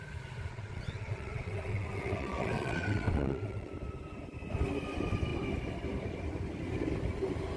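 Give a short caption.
Electric multiple-unit passenger train (Adelaide Metro A-City 4000 class) running past close by on ballasted track. The rumble of wheels and a traction-motor whine build up, and the whine falls in pitch as the train draws alongside.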